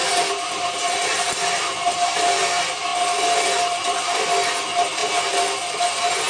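Wood lathe running with a steady whine while a hand-held chisel cuts into the spinning wooden spindle, a continuous rough shaving noise over the motor.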